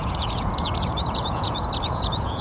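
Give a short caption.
A dense chorus of many small birds chirping without pause, over a low steady hum.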